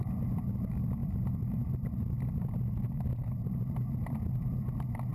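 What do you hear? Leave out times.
Wind buffeting a bicycle-mounted action camera's microphone at racing speed: a loud, steady low rumble that does not let up.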